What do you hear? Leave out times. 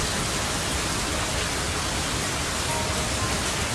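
Steady rain hiss with a low rumble of thunder.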